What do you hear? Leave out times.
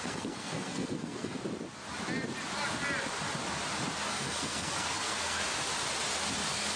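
Wind rushing on the microphone at a rugby match, with players calling and shouting on the field.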